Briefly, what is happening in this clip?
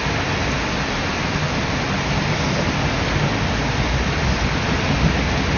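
Thunderstorm: a heavy downpour of rain falling steadily.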